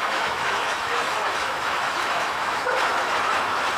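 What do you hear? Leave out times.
Freight hopper cars rolling slowly along the track, with a steady rumbling of steel wheels on rail and intermittent clicks over the joints.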